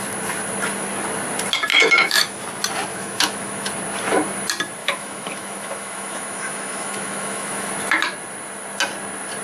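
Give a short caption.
Turning gouge cutting into a spinning mimosa bowl blank on a wood lathe, carving a recess into its base.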